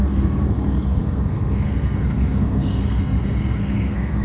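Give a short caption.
Pre-dawn outdoor ambience: a steady high-pitched insect chorus with many short bird chirps scattered throughout, over a low steady rumble.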